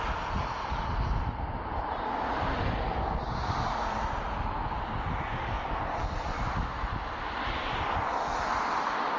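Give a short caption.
A freight train of loaded ballast wagons rolling past, a steady rumble.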